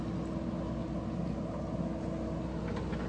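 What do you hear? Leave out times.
JCB backhoe loader's diesel engine running steadily under work, with scattered knocks and clanks as it digs.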